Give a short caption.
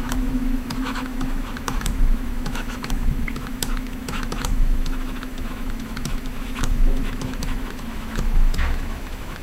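Pen stylus tapping and scratching on a tablet screen during handwriting: irregular light clicks over a steady low hum.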